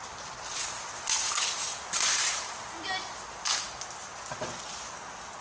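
Airsoft guns firing single shots: three sharp snaps spread over a few seconds, the first about a second in.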